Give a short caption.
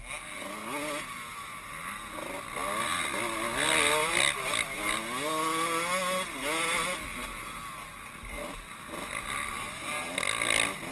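Kawasaki KX125 two-stroke single-cylinder engine being ridden hard, its pitch climbing through the revs and dropping back again and again as the rider works the throttle and gears, with wind rushing over the microphone.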